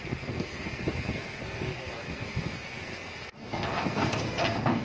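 Hydraulic excavator working at a canal channel: its diesel engine runs under a steady rushing hiss of wind or flowing water. The sound gets louder from about three and a half seconds in, with irregular knocks and scrapes.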